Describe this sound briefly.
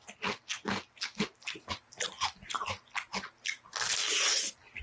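Close-up crunching as a crisp sugar cone filled with vanilla ice cream is bitten and chewed. Quick crackly chews run throughout.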